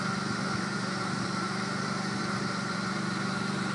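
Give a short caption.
Small engine of the cable-installation equipment running steadily at one speed.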